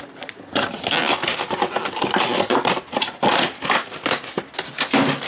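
Foil-wrapped trading card packs crinkling and rustling as they are handled and stacked, stopping near the end.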